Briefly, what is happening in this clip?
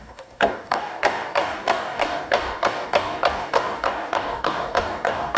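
Round wooden carver's mallet striking a carving gouge into a wood relief blank.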